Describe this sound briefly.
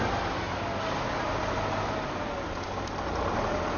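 Diesel engine of a Tatra off-road trial truck working hard under load, its pitch rising and falling with the throttle.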